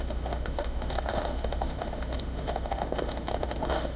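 Light crinkling of thin plastic bags and scattered small clicks of resin diamond painting drills shifting inside them as the bags are handled, over a steady low hum.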